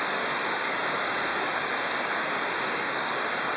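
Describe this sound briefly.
Steady rushing wind noise on a motorcycle-mounted camera's microphone while riding, with no distinct engine note.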